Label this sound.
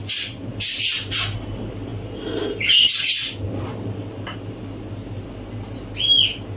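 bird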